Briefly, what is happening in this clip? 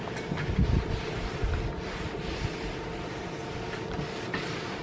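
Electric iron pushed back and forth over a water-sprayed cotton muslin scarf: the soleplate swishes on the damp fabric with a faint sizzle as the hot iron evaporates the surface water, over a steady hum.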